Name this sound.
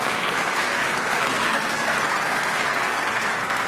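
applause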